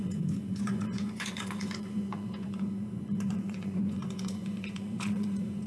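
Irregular light clicks and ticks of fingers handling a small object close to the microphone, over a steady low hum.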